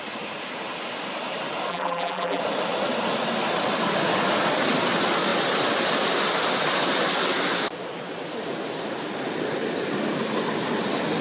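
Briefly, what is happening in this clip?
Gauge one live steam locomotives hissing steadily as they run on the garden track.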